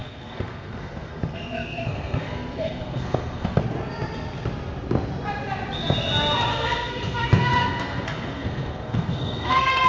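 Indoor volleyball rally: the ball is struck and hits the floor in sharp thuds several times, sneakers squeak briefly on the hardwood court, and players call out, echoing in the large gym.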